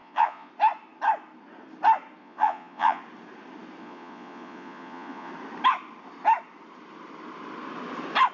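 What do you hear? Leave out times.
Small poodle-type dog barking: sharp, high yaps in quick runs of a few barks.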